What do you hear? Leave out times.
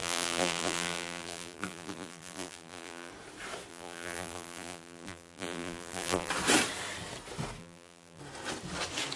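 Cardboard box flaps being opened and a plastic bag crinkling and rustling as a packed item is handled and lifted out of foam packing. The rustling comes in irregular bursts.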